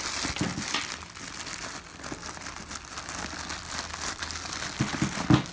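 Plastic bag crinkling and rustling as it is handled and pulled out of a fabric pannier pocket, with a few light knocks; the loudest comes about five and a half seconds in.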